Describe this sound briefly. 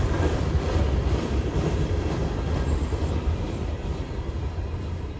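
Empty open-top stone hopper cars of a CSX freight train rolling past on the rails.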